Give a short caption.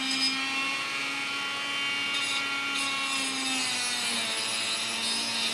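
Dremel rotary tool with a small cutoff disc spinning fast and grinding down the head of a copper nail used as a wheel axle. A steady motor whine carries a gritty grinding hiss.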